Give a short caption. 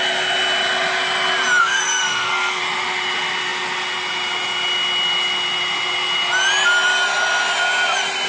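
Canister vacuum cleaner running steadily as it sucks dust off carpet: a constant high motor whine over a rushing hiss.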